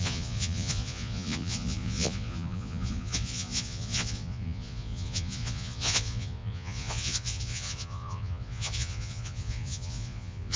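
Irregular sharp clicks and crackling rustles as a cast net is handled and the catch is picked out of its mesh by hand, over a steady low rumble.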